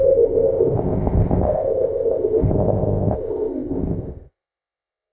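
Wind buffeting the microphone of a head-mounted camera high on a radio tower, with a wavering whistle that rises and falls over a rumble. The sound cuts off abruptly about four and a half seconds in.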